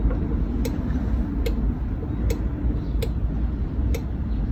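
Even mechanical ticking, one sharp tick about every 0.8 s, over a faint low hum.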